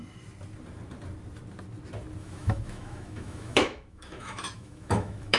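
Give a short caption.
Pipe wrench and flat wrecking bar clanking and scraping against an old bathtub drain flange and the steel tub as the wrench turns the bar to unscrew the flange. The sound comes in irregular clusters of sharp metal knocks, with quieter gaps between.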